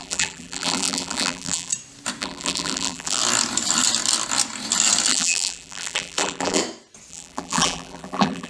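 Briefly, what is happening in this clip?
Hand drill boring a hole through a small wooden block.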